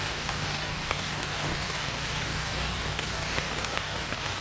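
Steady hiss and crackle of an old optical film soundtrack, with a low hum under it and a few faint clicks.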